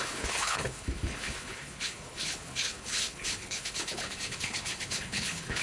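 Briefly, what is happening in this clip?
Ink being rubbed onto the edges of a paper envelope.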